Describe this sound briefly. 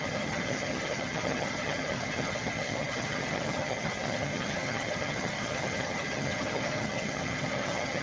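Milling machine running a gold-coated end mill through the aluminium of an AR-15 lower receiver, a steady cutting noise with a constant high whine. The cut is machining a flat seat for a tensioner grub screw.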